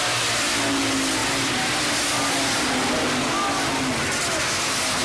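Several hobby stock race cars running on a dirt oval, their engines a loud, continuous din with a wavering engine note as the pack passes.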